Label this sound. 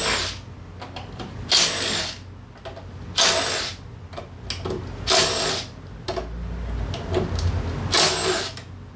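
power driver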